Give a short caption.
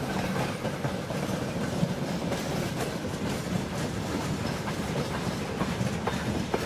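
Freight train wagons rolling past close by: a steady rumble with the wheels clattering rhythmically over the rail joints.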